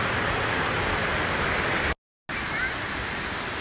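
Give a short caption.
Bridal Veil Falls, a tall waterfall spreading over a tiered rock face, pouring with a steady rush of falling water.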